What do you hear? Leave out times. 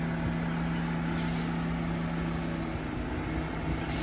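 Mack LEU garbage truck with a Leach rear-loader body idling steadily.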